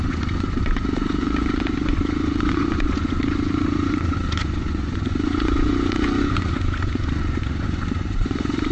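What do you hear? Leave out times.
Dirt bike engine running at low revs, swelling and easing a few times as the throttle opens.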